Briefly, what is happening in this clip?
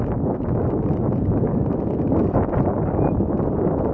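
Riding a bicycle along an asphalt path: steady wind rushing on the microphone and tyre noise, with frequent small clicks and rattles.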